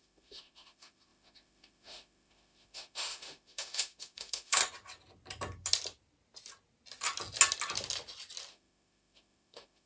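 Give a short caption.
Metal hairpin skittering and clicking across a laminate floor as a cat bats it with its paws, with soft paw scrapes. It comes in bursts of rapid ticks and scrapes, several times, with quiet pauses between.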